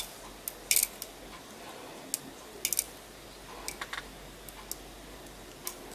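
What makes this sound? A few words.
slime candy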